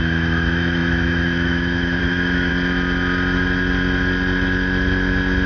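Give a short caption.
Ultralight trike's engine and propeller running in flight with wind rush and a steady high whine.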